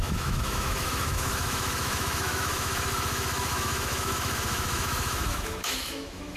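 Small motor scooter engine, loud at first as the scooter pulls up, then idling steadily with a fast, even putter. Near the end a sharp click comes as the engine sound falls away.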